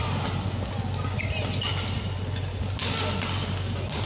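Badminton rally: rackets striking a shuttlecock, two sharp hits about a second apart in the second half, with brief shoes squeaking on the court floor before them.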